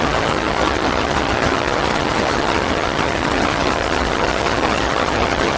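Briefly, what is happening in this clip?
Mountain stream rushing over rocks.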